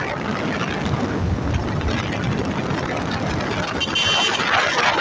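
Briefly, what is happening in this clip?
Moving motorcycle on a wet road: a steady rush of wind and road noise, with tyres running on wet asphalt.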